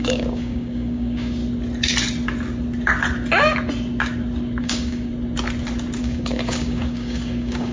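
A spoon scooping and packing brown sugar into a measuring cup: scattered light scrapes, taps and clicks of the spoon against the cup, over a steady low hum.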